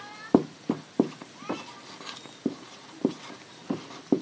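Dry-erase marker writing on a whiteboard: a run of short, sharp strokes about two a second, with a brief pitched squeak of the tip near the start and again about one and a half seconds in.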